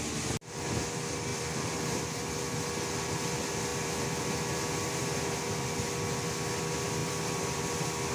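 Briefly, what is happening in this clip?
Speedboat engine running steadily at speed, with wind buffeting the microphone and water rushing past the hull.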